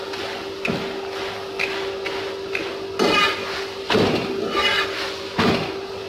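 Metal spatula clacking and scraping against a flat metal tawa as a paratha is turned over: several sharp clacks, the loudest about four and five and a half seconds in.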